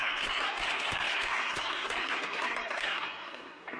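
Small audience applauding, with one pair of hands clapping loudly close by about three times a second; the applause fades out after about four seconds.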